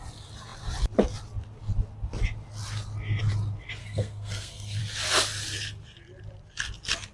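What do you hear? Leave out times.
Rustling and crackling of leafy galangal and ginger stalks being carried and set down on the grass, with scattered soft handling noises over a faint steady low hum.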